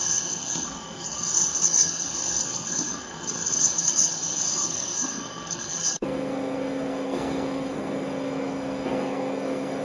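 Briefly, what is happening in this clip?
Heavy industrial lathes running.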